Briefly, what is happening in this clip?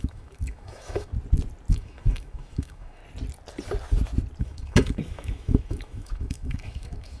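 Chewing and mouth sounds of two people eating rice and kidney-bean curry by hand, with the squish of fingers mixing the rice into the curry: a dense run of short, irregular smacks and clicks.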